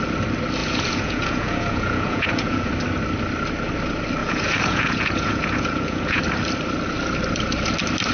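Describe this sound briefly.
Water lapping against a small boat's hull under a steady thin whine, broken by a few short bursts of fishing-reel cranking.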